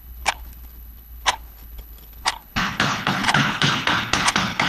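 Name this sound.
sewing machine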